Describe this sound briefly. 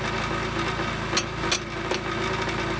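Trencher's small engine idling steadily, with sharp mallet blows on the arm's hinge pin: a few scattered strikes.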